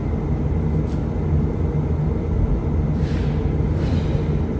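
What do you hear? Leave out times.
Kukje AF350 tractor's diesel engine running steadily.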